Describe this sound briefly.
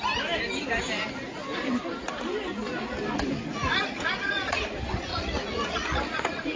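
Overlapping voices of players and spectators calling out and chattering, with a few sharp clicks of field hockey sticks striking the ball.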